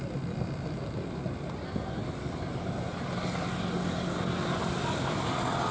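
Steady low drone of an engine running, growing a little louder in the second half.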